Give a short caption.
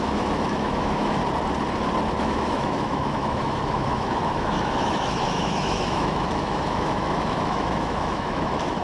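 Go-kart running at speed around an indoor track, heard from the onboard microphone: a steady motor sound and rushing noise that changes little from corner to corner.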